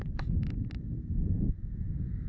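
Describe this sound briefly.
Uneven low rumble of wind buffeting an action camera's microphone outdoors.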